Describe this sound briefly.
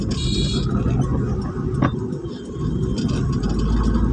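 Car driving on a wet road, heard from inside the cabin: engine and tyre noise.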